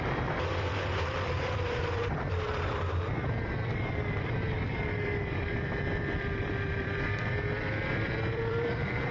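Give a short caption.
Racing sidecar's engine running hard, its pitch slowly rising and falling as the engine speed changes.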